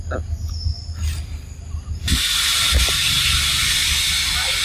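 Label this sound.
hiss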